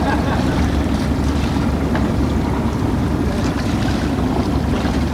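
Beta 50 hp inboard diesel of a gaff-rigged smack yacht running steadily at low revs as the boat motors off its berth, a low, even hum.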